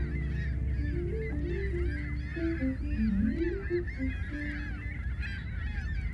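A flock of geese honking, many calls overlapping without a break.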